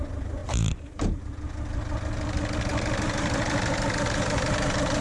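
Ford 1.4 TDCi four-cylinder turbo-diesel idling very rough, with at least one cylinder not firing properly, which the owner puts down to faulty injectors. A loud thump about half a second in, then a smaller one just after.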